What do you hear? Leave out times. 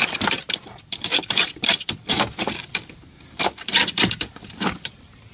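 A hen scratching and rustling in dry leaves and torn cardboard scraps on a wooden cage floor.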